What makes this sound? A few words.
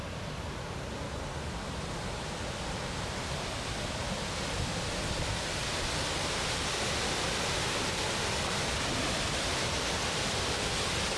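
waterfall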